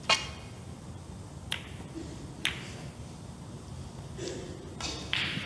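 A snooker cue strikes the cue ball with a sharp, ringing click. Two lighter clicks follow about a second and a half and two and a half seconds later as the balls meet, with a soft rustle near the end.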